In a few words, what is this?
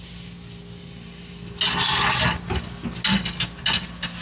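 cloth rubbing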